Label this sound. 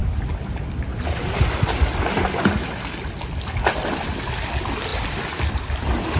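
water splashing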